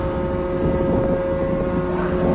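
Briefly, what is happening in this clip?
Ship's mooring winch running steadily while heaving in mooring ropes: a constant machine hum with several steady tones, with some wind on the microphone.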